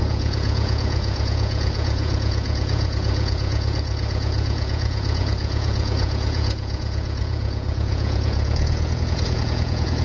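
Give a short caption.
1964 David Brown tractor engine running steadily as it pulls a harrow across the paddock.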